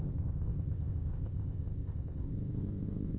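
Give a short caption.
Motorcycle engine running at riding speed, heard from the rider's own bike. The engine note eases off and picks up again a few times as the throttle is closed and reopened.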